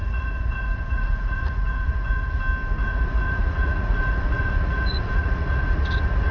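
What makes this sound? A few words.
crossing bell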